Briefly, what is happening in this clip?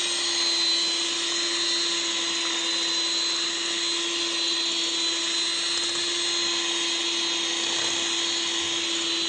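Electric hand mixer beating eggs in a metal bowl.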